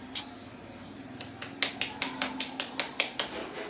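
A person clicking to call a cat: about a dozen sharp, irregularly spaced clicks, most of them between about one and a half and three and a half seconds in.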